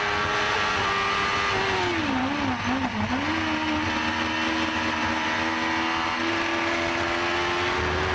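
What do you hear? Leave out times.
Onboard sound of a Shortcar race car's engine at high revs on track, over steady wind and road rush.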